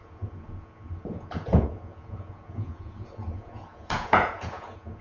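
A few scattered knocks and clatters of hand tools against wooden floorboards, coming irregularly in two small clusters rather than as a steady hammering rhythm.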